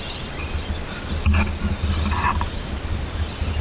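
Scale RC rock crawler clambering up a rocky dirt bank, with a steady low rumble, one sharp knock about one and a half seconds in, and a short scrabble of tyres on dirt and stone about a second later.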